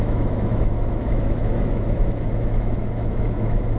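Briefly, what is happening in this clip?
Steady road and engine noise of a car driving on a motorway, heard from inside the cabin.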